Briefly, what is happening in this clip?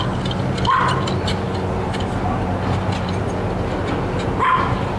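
A dog barking in single, short barks.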